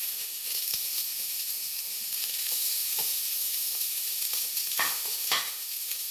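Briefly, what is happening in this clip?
Cubes of steamed egg sizzling steadily as they fry in hot oil in a pan.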